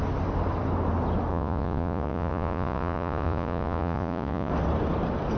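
Steady background noise with a low hum underneath it, in the lecture recording's pause between sentences. Nothing starts or stops.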